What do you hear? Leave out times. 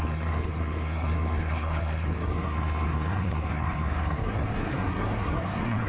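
Steady low rumble of a car driving, heard from inside the cabin: engine and tyre noise on a damp paved road.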